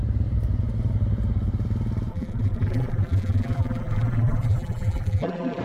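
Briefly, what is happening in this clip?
Off-road vehicle engine running steadily while driving along a trail, with scattered clicks and crackles.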